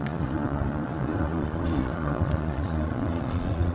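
Low, steady rumble of a passing train, growing slightly louder.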